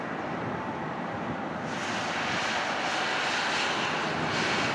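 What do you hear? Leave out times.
Airbus A320 jet engines running on the runway.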